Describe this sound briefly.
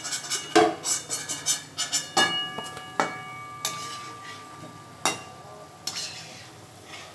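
A stainless steel slotted spoon knocking and scraping against a metal kadai while fried kalo jam balls are scooped out of hot oil, the pan ringing after each knock. The frying oil sizzles beneath.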